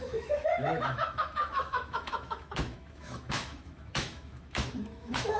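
Men laughing and exclaiming, then five sharp smacks at an even pace, about two-thirds of a second apart.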